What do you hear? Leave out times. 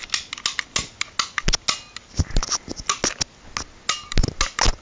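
Rapid, irregular clicks and snaps of a BrassCraft hand-held pipe cutter being worked close to the microphone, its jaw and blade opening and closing, with a couple of short pauses.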